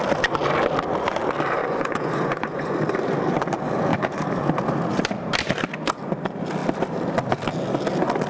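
Skateboard wheels rolling over rough pavement with a steady rumble. Sharp cracks and clacks of the board's tail popping and landing come through it, loudest about five seconds in.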